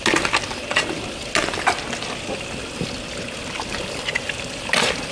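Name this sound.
knocking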